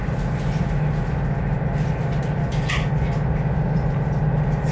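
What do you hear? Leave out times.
Steady low drone of the ship's running machinery, heard from inside a cabin below deck, with a few faint clicks.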